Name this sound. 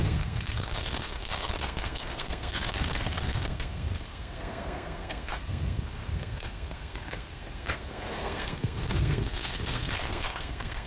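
card pack wrapper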